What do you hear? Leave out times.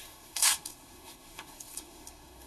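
Adhesive tape being pulled off the roll in short tearing rips as a dog's bandage is taped, several times.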